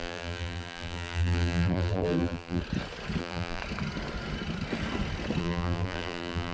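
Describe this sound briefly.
Mountain bike riding fast over dirt singletrack, heard from a camera on the rider: a steady rumble of tyres on dirt and the rattle of the bike.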